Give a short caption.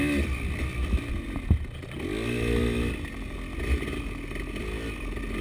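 KTM 300 two-stroke enduro motorcycle being ridden hard.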